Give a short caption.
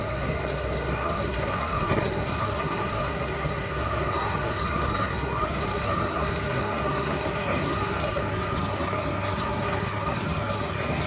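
Ride-on power trowel's engine running steadily as its rotating blades finish fresh concrete, a low hum with a steady whine above it. It grows gradually louder as the machine comes closer.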